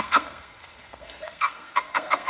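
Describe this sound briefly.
Three-week-old American Bully puppies squeaking and yelping in short, high-pitched cries. The cries come in three quick runs of several yelps each.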